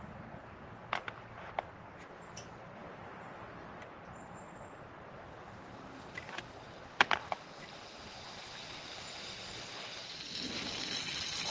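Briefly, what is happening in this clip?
Burgers sizzling in a frying pan over a wood gas stove.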